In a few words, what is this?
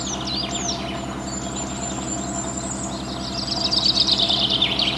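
songbird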